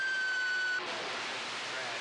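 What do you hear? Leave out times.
CB radio receiver hissing with band static, faint garbled voices in the noise. Steady whistling tones come and go over it.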